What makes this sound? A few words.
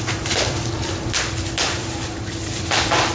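bubble wrap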